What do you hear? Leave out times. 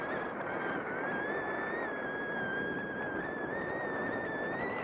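Wind rushing over the camera microphone while skiing down a groomed run, with skis sliding and scraping on packed snow.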